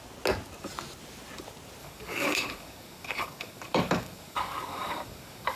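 Handling noises of small objects being picked up and set down on wooden furniture: a few separate knocks and clatters, the sharpest about two and a half and four seconds in, with a short scrape after the second.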